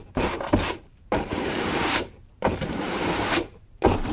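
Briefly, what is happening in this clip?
Broom sweeping: repeated brushing strokes with short gaps between them.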